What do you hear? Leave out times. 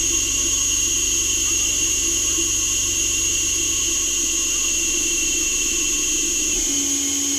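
Friction stir welding machine running as its rotating tool traverses the joint in 2 mm Al-Mg sheet: a steady machine whine made of several high constant tones over a low hum.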